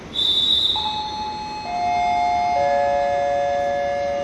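Railway station public-address chime: three descending notes, about a second apart, each ringing on under the next. It comes just after a brief high squeal, the kind that marks the start of an announcement.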